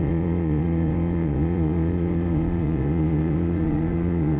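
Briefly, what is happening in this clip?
Airbus A320 jet engine and airflow heard inside the passenger cabin during climb-out: a loud, steady drone with several steady humming tones.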